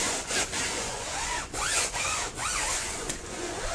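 Foam applicator block rubbing tire dressing onto a rubber tire sidewall: a steady scrubbing with a few short squeaks partway through.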